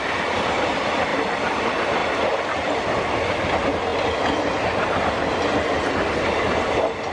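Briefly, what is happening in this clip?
Indian Railways diesel locomotive horn sounding three long chord blasts, with the engine rumbling under and between them. In the later part a long rake of passenger coaches rolls past, wheels clattering over the rail joints in a continuous roar.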